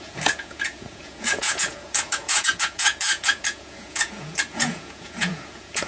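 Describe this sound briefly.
Irregular sharp scratching clicks.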